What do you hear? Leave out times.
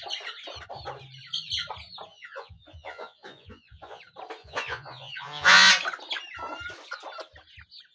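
A flock of chickens clucking while foraging.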